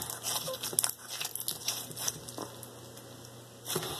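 Pink slime squeezed and stretched between bare hands, giving faint, irregular little crackles and pops.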